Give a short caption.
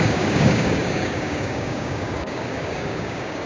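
Sea surf washing against shoreline rocks, a steady rush that swells louder a few times as waves come in, with some wind on the microphone.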